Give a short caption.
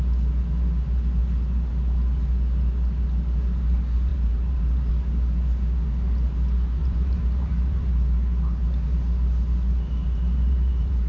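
Steady low hum and rumble of aquarium equipment, the filter and air pump running, with the tank's aeration bubbling.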